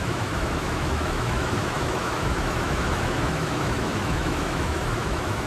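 Rain falling steadily on the barn roof in a thunderstorm, an even hiss with no breaks.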